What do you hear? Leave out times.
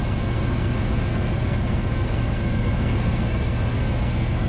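Diesel-electric locomotive engine running steadily as the train moves, heard close up from a camera mounted on the locomotive's side, with a thin steady high whine over the deep engine rumble.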